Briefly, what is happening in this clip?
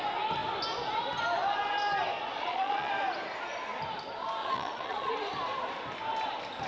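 A basketball dribbled on a hardwood gym floor, with sneakers squeaking during game play and voices from the players and crowd in the hall.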